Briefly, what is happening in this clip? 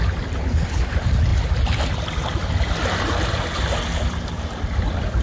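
Water washing and slapping along the hull of a small sailboat under sail in a light chop, with gusty wind rumbling on the microphone. No motor is running.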